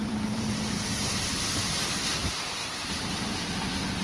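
Steady rushing noise heard from inside a vehicle, with the vehicle's engine humming low underneath. The hum fades out for a moment about a second in and comes back near the end.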